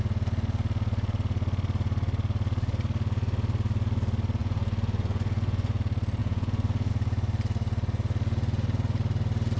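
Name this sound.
ATV engine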